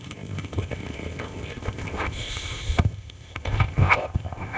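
Scuba diver's regulator breathing heard underwater through a GoPro housing: a short hiss of inhalation a little past one and a half seconds in, then exhaled bubbles gurgling and popping, over a steady low rumble of water on the housing.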